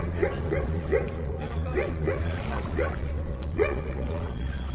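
A dog barking repeatedly: about ten short barks at an uneven pace.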